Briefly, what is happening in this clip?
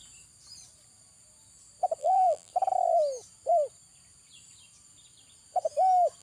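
Spotted dove cooing.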